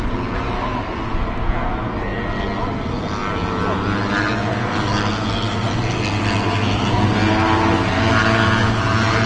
Silverstone, UK - british motorcycle grand prix 2016 ... moto three ...
moto three free practice two ... Maggotts ... Silverstone ... open lavaliers on T bar strapped to a sandwich box on a collapsible chair ... windy grey afternoon ...
Towcester, UK